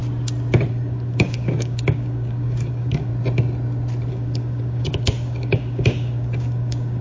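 Irregular small clicks and taps of a Klein multi-nut driver's metal and plastic pieces being handled, pulled apart and snapped back together on a tabletop, over a steady low hum.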